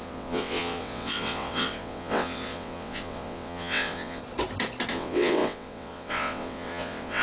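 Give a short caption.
Scattered clinks and clicks of chopsticks and tableware against bowls and a plastic takeout tray, with a few short rustles between them.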